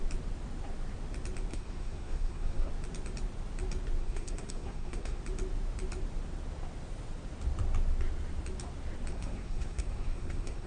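Scattered clicks of a computer mouse and keyboard, several coming in quick pairs like double-clicks.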